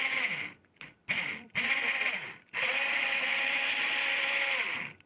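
A 2500 lb electric ATV winch test-run from its handheld remote after reassembly: a loud motor-and-gear whine that stops and starts several times, sliding down in pitch as it winds down at each stop. The longest run is about two seconds, in the middle.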